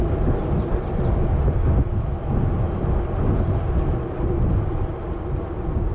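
Steady wind and road rumble on a bicycle-mounted camera's microphone as the bike rolls along a paved road.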